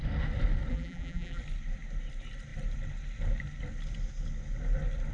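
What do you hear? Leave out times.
Outrigger boat's engine running steadily under heavy wind and water noise.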